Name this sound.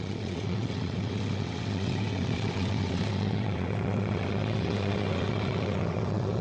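engine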